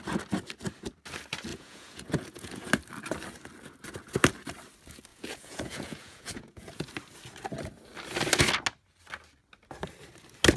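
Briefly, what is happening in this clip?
A cardboard shipping box and its kraft paper packing being handled and opened by hand. Rustling, crinkling and scraping.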